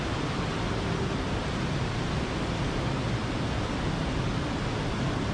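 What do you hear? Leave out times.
Steady rushing noise of cascading water, even and unbroken.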